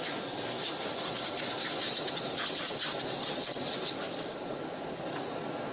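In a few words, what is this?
CNC router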